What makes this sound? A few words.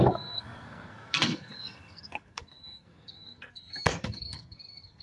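skateboard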